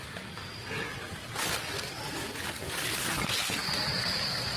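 Fingers scraping and rustling through stony soil and dead leaves in a few short scratchy bursts, about one and a half, three and three and a half seconds in. A steady high insect drone starts near the end.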